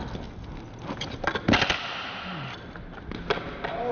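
A carbon fiber frame longboard in a trick attempt on concrete: a cluster of sharp clattering knocks about one and a half seconds in, then a brief rush of the wheels rolling, and another single knock near the end.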